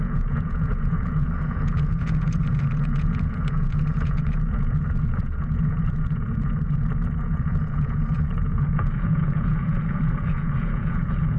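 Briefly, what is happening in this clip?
Steady rumble of wind and trail noise on a bike-mounted action camera as a mountain bike rolls over a dirt trail, with scattered clicks and rattles from the bike.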